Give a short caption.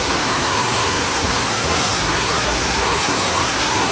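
Heavy rain pouring steadily onto a paved street, a dense even hiss.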